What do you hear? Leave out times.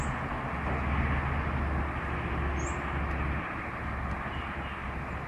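Outdoor ambience: a steady low rumble and hiss.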